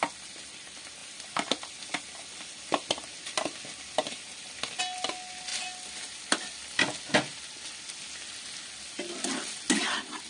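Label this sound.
spatula on pan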